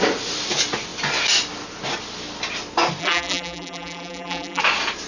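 Rummaging through small hard parts in search of a gear: a handful of scattered clicks and knocks, with quiet stretches between.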